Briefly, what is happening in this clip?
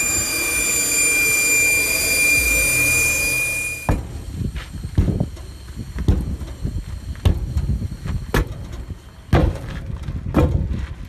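Air hissing and whistling steadily from a deflating 24.5-inch semi-truck tire, sinking slightly in pitch, until it cuts off.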